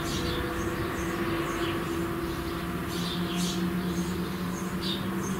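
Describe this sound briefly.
Small birds chirping in short, scattered calls, over a faint steady low hum.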